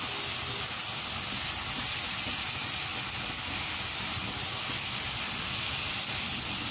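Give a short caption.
Marinated chicken pieces sizzling steadily in hot oil and tomato masala in a non-stick wok as they are stirred with a silicone spatula.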